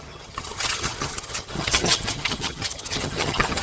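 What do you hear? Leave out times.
Handling of gear on dry forest-floor leaves, with scattered clicks and rustles.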